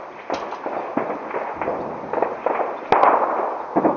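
Gunfire around the airport: irregular single cracks and bangs, echoing, with the loudest shot about three seconds in.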